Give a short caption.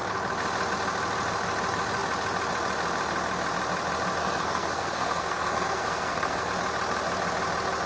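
NMBS/SNCB double-deck electric intercity train running past over a level crossing.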